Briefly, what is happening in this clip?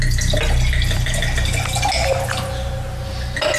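Red wine poured from a bottle into a wine glass, trickling and dripping.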